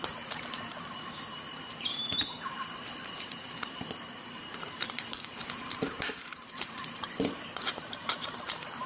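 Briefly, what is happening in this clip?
A steady high-pitched insect chorus, with scattered light clicks and taps throughout.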